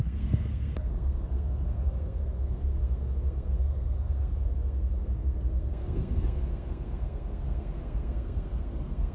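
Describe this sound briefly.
Steady low rumble of a coach bus's engine and tyres on a wet road, heard from inside the cabin.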